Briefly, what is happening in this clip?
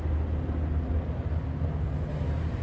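Caterpillar hydraulic excavator's diesel engine and a heavy dump truck running with a steady low rumble, with a few knocks from the bucket working the soil.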